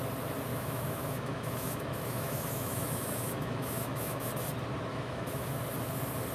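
Airbrush spraying paint in a steady hiss, laying down a first coat. The hiss cuts out briefly several times in the middle as the trigger is let off. A steady low hum runs underneath.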